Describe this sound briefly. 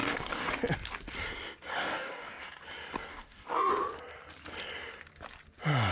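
Mountain bike rattling and knocking over rocks and roots on a dirt singletrack, in uneven surges with wind rushing over the microphone.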